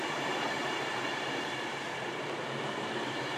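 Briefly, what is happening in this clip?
Avanti West Coast Class 390 Pendolino electric train approaching and running past.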